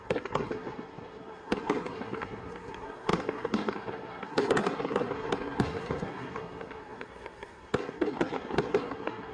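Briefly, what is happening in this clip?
Aerial fireworks bursting overhead.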